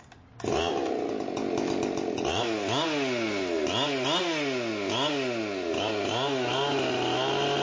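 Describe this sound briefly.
Ported, decked Husqvarna X-Torque two-stroke chainsaw with a 20-inch bar cutting down through a knotty block of kiln-dried fir.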